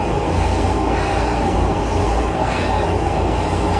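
Elliptical trainer in steady use: a continuous mechanical running noise with a low rumble and a steady tone, with a person breathing hard through the workout.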